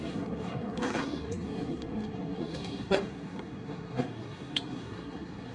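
Steady low rumble with about five sharp knocks and clanks scattered through it, the loudest about three seconds in.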